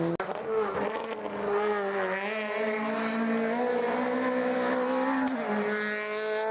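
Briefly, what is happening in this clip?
Rally car engines at hard throttle on a tarmac stage.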